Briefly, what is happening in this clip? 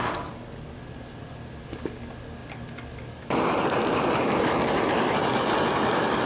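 Kitchen knife chopping roasted red peppers on a plastic cutting board, a quick run of sharp strokes.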